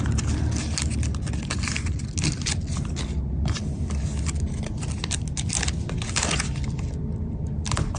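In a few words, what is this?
metal tape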